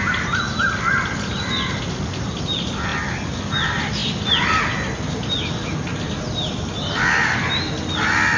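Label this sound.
bird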